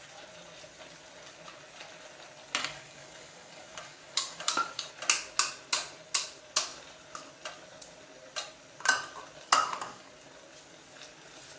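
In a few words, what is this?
spoon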